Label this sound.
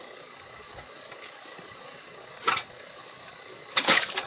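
log splitter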